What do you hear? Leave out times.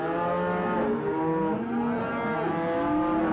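A herd of Devon cattle mooing constantly, many calls overlapping one another with hardly a gap.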